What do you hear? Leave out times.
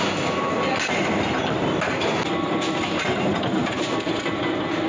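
Belt-driven flywheel power press running, with a steady, dense clatter as its ram stamps sheet-iron blanks into flower shapes.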